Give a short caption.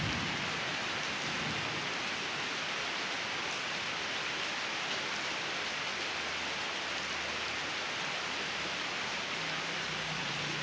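Steady rain falling on wet concrete, an even hiss.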